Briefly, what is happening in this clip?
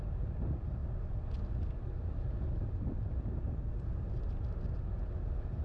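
Steady low rumble of a vehicle on the move, road and engine noise.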